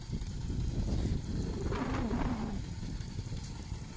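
Scale-model Case steam traction engine running under way, its engine chugging steadily, with a short louder rushing noise about two seconds in.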